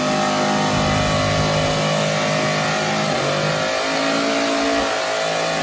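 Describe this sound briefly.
Big lifted truck engine held at high revs under heavy load in a truck tug-of-war.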